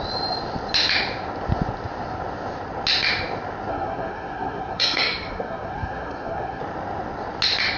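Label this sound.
clicker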